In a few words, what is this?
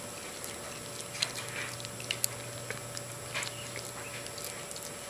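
dog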